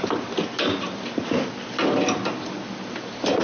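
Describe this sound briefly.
Scissors cutting the excess rubber dishwasher door gasket, with a run of sharp clicks and knocks from the blades and hands working against the tub.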